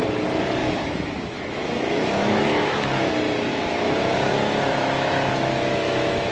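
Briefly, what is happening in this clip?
A Jeep Wrangler JK's V6 engine working hard under throttle, its revs rising and falling in several swells as the Jeep pushes uphill through deep snow, over a steady hiss of the tyres churning snow.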